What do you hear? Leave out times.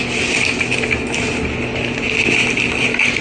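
Canvas liner of a wheeled laundry hamper rustling and its metal frame clinking as the fabric is tugged down over the top rim and snapped into place, with scattered sharp clicks and knocks.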